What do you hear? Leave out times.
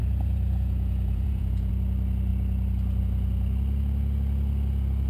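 A four-wheeler (ATV) engine running close by at a steady low speed, its pitch rising and falling slightly.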